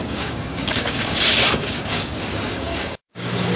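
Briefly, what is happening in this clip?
Paper envelope rustling and scraping as a hand picks it up off a tiled floor.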